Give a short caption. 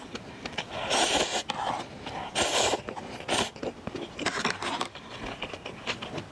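Ramen noodles slurped up with chopsticks from a container of spicy broth.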